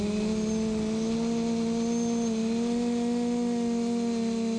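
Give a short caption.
QAV540G quadcopter's electric motors and propellers humming steadily, heard from the GoPro mounted on the drone.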